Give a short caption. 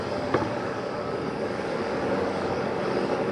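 Diesel engines of heavy construction machinery (bulldozer, excavator, dump truck) running steadily.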